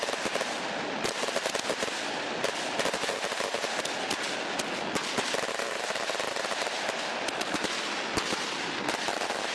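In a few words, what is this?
crackling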